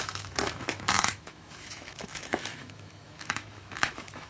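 Knife cutting into the crispy roasted skin of a lechon belly roll: a dense run of sharp cracks and crunches for about the first second and a half, then a few scattered single cracks.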